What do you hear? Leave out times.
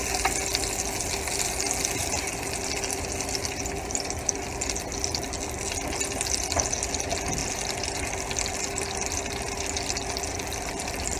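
Butter sizzling and crackling as it melts in a hot nonstick skillet.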